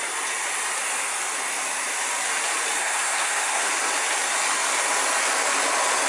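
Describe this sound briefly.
Model freight train rolling along plastic-roadbed track, its wheels and locomotive motors making a steady whirring clatter.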